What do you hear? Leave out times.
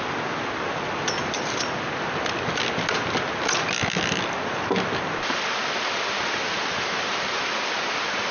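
Steady rush of a mountain stream running over rocks.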